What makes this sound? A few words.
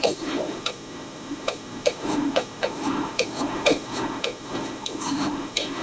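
pen writing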